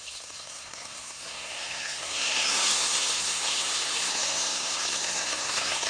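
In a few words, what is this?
frying fish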